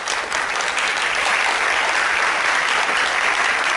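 Audience applauding at the end of a talk: many hands clapping together, starting abruptly and holding steady.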